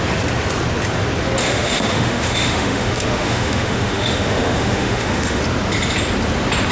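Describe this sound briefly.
A knife cutting into a large cobia behind the pectoral fin and gill, with a few short clicks and knocks of the blade and fish against bone and the wooden board.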